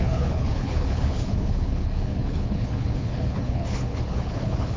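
On-board sound of a 2009 NABI 40-SFW transit bus under way: its Caterpillar C13 inline-six diesel and driveline drone low and ease off slightly, with a faint whine falling in pitch and a couple of brief rattles.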